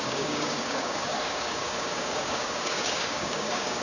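Steady, even hiss of background noise in a large meeting hall, with a faint murmur from the seated crowd.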